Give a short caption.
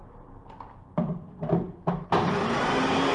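Sencor Nutri Blend 1000 W personal blender grinding dry bread roll into breadcrumbs. A few plastic clicks and knocks as the cup is fitted to the base.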